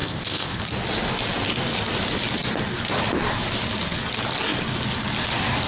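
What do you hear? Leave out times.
Massage: hands rubbing and kneading over skin and clothing, with uneven rustling and crinkling swells and a few small clicks.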